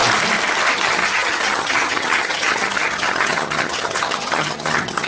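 Audience applauding, the clapping thinning into separate claps near the end.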